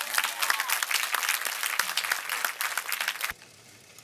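Audience applauding, a dense crackle of many hands clapping that cuts off abruptly about three and a half seconds in, leaving only a faint low hum.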